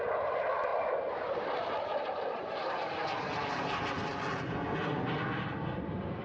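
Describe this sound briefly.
F-16 fighter jet flying past with its jet engine at display power.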